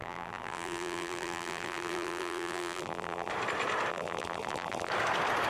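A 7¼-inch gauge miniature steam locomotive: a steady whistle blows for about two seconds. The loco and its passenger train then come closer and louder, the wheels clicking over the rails.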